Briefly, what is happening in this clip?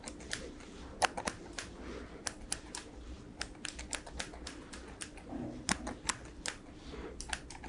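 Two pairs of scissors snipped in the air close to a microphone.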